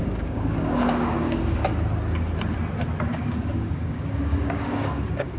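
Scattered light clicks and taps of a Yamaha Mio Soul's plastic cover being pressed and worked into its mounting by hand, over a steady low hum.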